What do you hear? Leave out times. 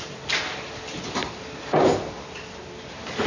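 Classroom knocks and thumps.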